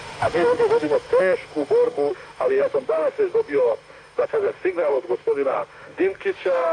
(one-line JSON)
{"title": "Radio under sanctions Belgrade, Serbia", "date": "1999-06-25 20:00:00", "description": "archive recording, from a trip to Belgrade in 1999", "latitude": "44.80", "longitude": "20.49", "altitude": "140", "timezone": "Europe/Belgrade"}